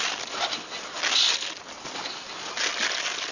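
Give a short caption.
Crushed ice crunching and rattling as handfuls are scooped and scattered over plastic cups packed in a metal basin.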